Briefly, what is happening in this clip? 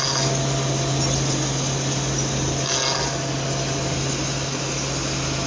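Spindle of a Printrbot CNC machine running with a steady low hum while an end mill re-cuts a hole through stacked plywood.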